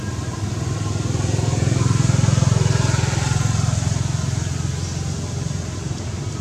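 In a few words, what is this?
vehicle engine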